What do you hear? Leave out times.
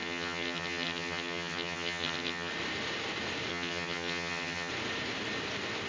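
Factory production machine running steadily as a yellow film sheet feeds over its rollers: a loud, unbroken mechanical noise with a constant hum of several steady tones.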